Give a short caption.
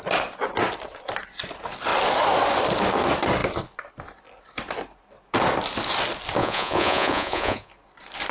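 Plastic packaging on a boxed ring light being handled and unwrapped: bursts of crinkling and rustling plastic mixed with clicks and knocks of cardboard and parts, with brief pauses between.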